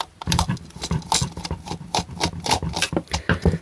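Irregular light clicks and taps from a small screwdriver working screws inside a plastic lamp housing, mixed with handling of the plastic casing.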